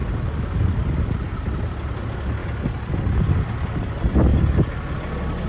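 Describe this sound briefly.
Diesel engine of a Peterbilt 385 semi tractor idling steadily, with wind buffeting the microphone.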